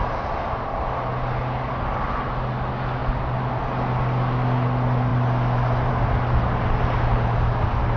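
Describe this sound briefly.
Steady drone of a distant engine.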